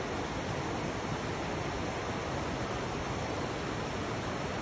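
Waterfall rushing steadily: an even, unbroken wash of falling water.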